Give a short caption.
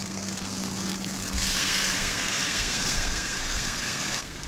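Food sizzling in a cast iron Dutch oven over a wood campfire as it is stirred with a wooden spatula: a steady hiss with crackle. Wind rumbles on the microphone underneath.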